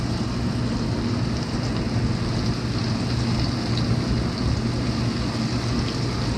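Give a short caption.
Breaded white trout fillets sizzling steadily in hot oil in a cast-iron skillet, a constant crackling hiss.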